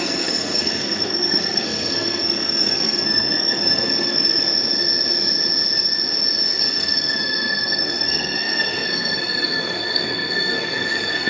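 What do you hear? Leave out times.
Freight train of boxcars rolling through a curve, its wheels squealing: several high-pitched squeals that come and go over a steady rolling rumble. The squeal is wheel flanges grinding against the rail on the curve.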